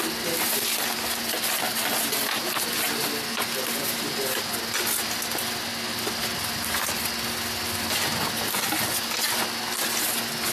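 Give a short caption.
Cardboard toy box with a clear plastic window being handled and opened.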